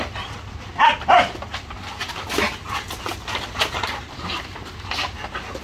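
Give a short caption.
Dogs barking as they play: scattered barks.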